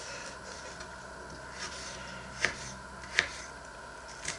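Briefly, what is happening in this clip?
Small kitchen knife dicing onion on a wooden cutting board: a handful of scattered sharp taps of the blade against the board, over a faint steady hum.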